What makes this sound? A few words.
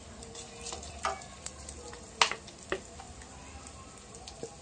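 frying batter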